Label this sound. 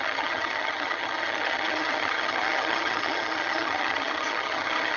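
metal lathe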